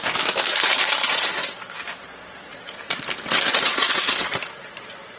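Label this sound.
grated cheese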